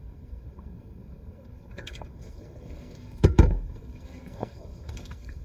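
A heavy tumbler being set down with one loud thump a little after three seconds in, over a low, steady in-car rumble. Small light clicks of a plastic fork and takeout container follow.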